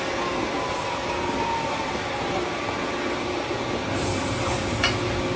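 Drilling rig machinery running steadily with a heavy low rumble as the top drive lowers a stand of drill pipe during tripping, with a faint whine that drops slightly in pitch early on and two short metallic clinks in the second half.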